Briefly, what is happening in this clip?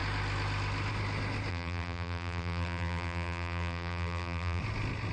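Inboard marine diesel engine of a sailing yacht idling steadily with an even low hum, running clean and quiet.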